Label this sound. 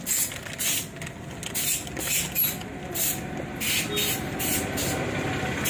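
rubbing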